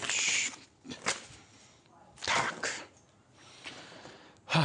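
Headphone box packaging and papers being handled: a few short rustles and a sharp click, with a brief vocal sound near the end.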